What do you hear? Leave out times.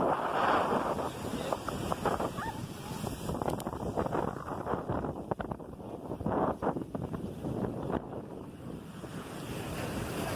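Ocean surf breaking and washing up the sand, rising and falling in surges, with wind buffeting the microphone.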